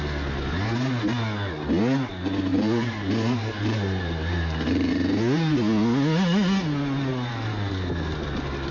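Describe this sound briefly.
Kawasaki KX100 dirt bike's small two-stroke single-cylinder engine under way, revving up and down again and again, its pitch climbing and dropping with the throttle.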